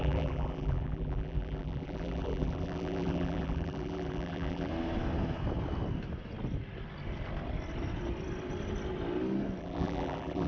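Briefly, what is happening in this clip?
Suzuki LT80 ATV's small two-stroke single-cylinder engine running, revving up and falling back over and over, its pitch rising and dropping with each change of throttle.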